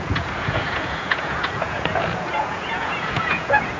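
Geese honking, short scattered calls, with low rumble and sharp knocks from the camcorder being handled.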